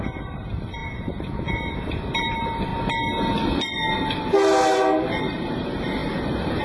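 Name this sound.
train horn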